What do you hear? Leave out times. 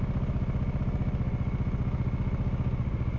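Honda Clubman motorcycle's single-cylinder engine running steadily, its pitch and loudness holding even.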